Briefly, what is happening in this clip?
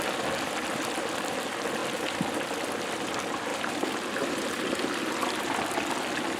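Hot peanut oil in a turkey fryer pot bubbling and sizzling hard around a whole turkey just lowered in, easing off slowly.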